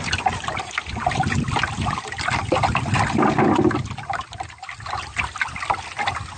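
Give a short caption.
A metal chain rattling and clinking as it is hauled hand over hand over the side of a wooden canoe.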